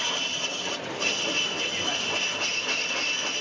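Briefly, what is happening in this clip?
VB36 bowl-turning lathe at work, a tool cutting into a spinning wood blank.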